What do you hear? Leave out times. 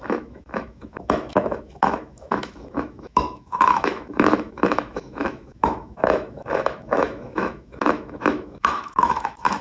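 Sticks of chalk being bitten and chewed.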